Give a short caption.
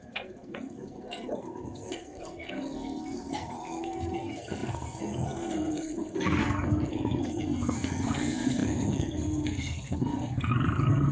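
Chapli kebabs sizzling in fat on a large flat griddle, with the short sharp clicks and scrapes of a metal spatula against the griddle as they are turned and pressed.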